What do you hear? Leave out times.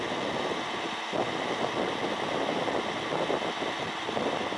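Diesel engine of a John Deere two-track crawler tractor running steadily under load while pulling a tillage implement.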